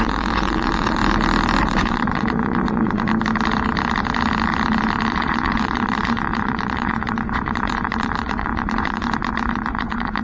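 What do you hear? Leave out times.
A motorcycle's engine running at a steady cruising speed, with wind buffeting the microphone.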